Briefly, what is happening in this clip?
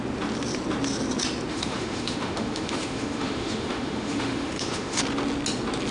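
Whittling knife slicing chips from a wooden carving: irregular sharp snicks and short scrapes as the blade cuts through the wood.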